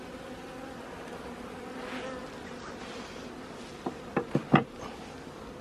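A mass of honeybees on an opened nuc box buzzing in a steady hum. A few short sharp knocks come about three and a half seconds in.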